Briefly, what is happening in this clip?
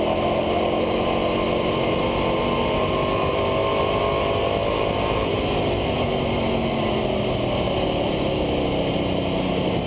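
International Harvester Scout II engine pulling hard at track speed, heard from low at the front air dam over road and wind noise.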